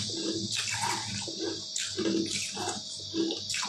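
Close-miked eating: a lime-shaped treat being bitten and chewed, with several sharp, wet clicks and a regular chewing rhythm about twice a second. A faint steady hum sits underneath.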